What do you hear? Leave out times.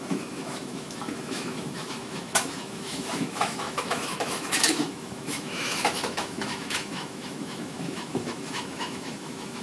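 Small dog panting faintly, with scattered light taps and scratches as it paws at a piano bench and moves about on the carpet.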